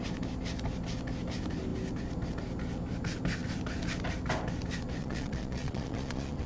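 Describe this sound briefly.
Wide paintbrush scrubbing and blending wet acrylic paint back and forth across a painting board, a steady run of short brush strokes.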